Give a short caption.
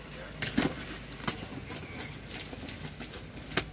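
Packing tape being cut and torn and the flaps of a corrugated cardboard carton pulled open by hand.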